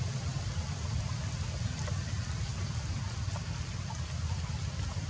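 Rainwater dripping in wet forest after rain: a steady hiss with a few faint drip ticks, over a steady low rumble.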